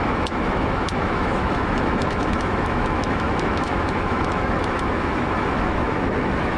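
Steady road and tyre noise of a car driving on the highway, heard from inside the cabin, with faint scattered ticks throughout.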